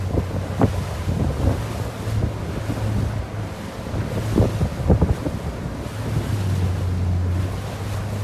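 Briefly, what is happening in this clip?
A 21-knot wind buffets the microphone over choppy, breaking waves. A boat engine's low hum fades in and out, and several sharp slaps of water hit the hull.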